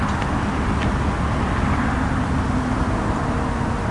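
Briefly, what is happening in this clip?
Steady rumble of distant road traffic.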